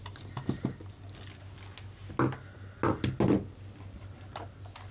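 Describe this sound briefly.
Small clicks and taps of a screwdriver and small parts being handled on an RC buggy's front suspension and the workbench.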